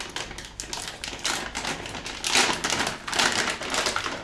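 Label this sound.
plastic packet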